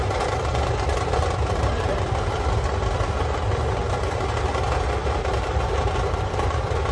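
Large outdoor crowd's dense, steady din of shouting and chanting, with a steady low rumble under it.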